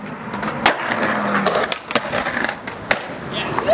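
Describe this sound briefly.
Skateboard wheels rolling on concrete and asphalt, broken by many sharp clacks of the board's tail popping and the deck landing.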